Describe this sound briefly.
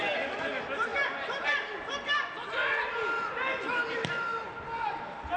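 Footballers shouting and calling to each other on the pitch, with a few sharp thuds of the ball being kicked.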